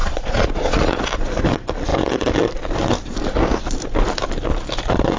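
Close-miked crunching and crackling of frozen shaved ice soaked in passion fruit juice, bitten off and chewed in quick, dense crunches.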